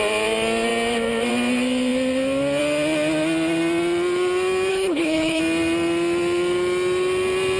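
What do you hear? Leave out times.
Onboard sound of a Formula Gloria single-seater race car's engine running hard at high revs, with wind rush over the open cockpit.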